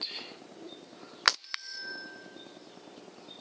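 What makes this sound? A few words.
air rifle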